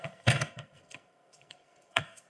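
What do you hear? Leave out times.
Scotch Advanced Tape Glider (ATG tape gun) applying adhesive to a cardstock strip.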